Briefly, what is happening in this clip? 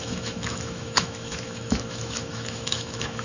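Gloved hands squishing raw chicken pieces through a thick gochujang marinade in a pan.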